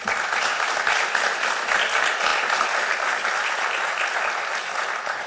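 Audience applauding: a few scattered claps, then full applause within a second that holds steady for about six seconds and dies away at the end.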